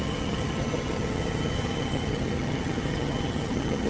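Cadillac Gage V-100 armored car's engine running steadily, a constant low hum with a faint steady whine above it, heard from on top of the hull.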